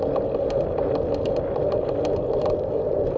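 Bicycle riding on asphalt, heard from a camera mounted on the bike: a steady tyre-and-road hum with frequent small clicks and rattles, and a sharper knock near the end.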